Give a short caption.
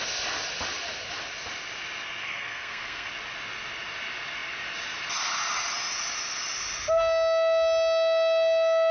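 JS class 2-8-2 steam locomotive hissing steadily as it vents steam.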